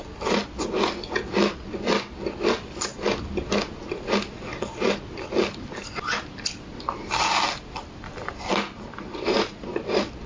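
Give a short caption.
Close-up crunching of hard, frost-powdered ice chunks as they are bitten and chewed.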